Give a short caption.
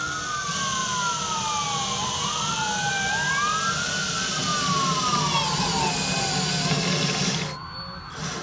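Cordless drill with a step bit cutting a hole through a metal cabinet top.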